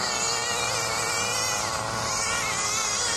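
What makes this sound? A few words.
RC car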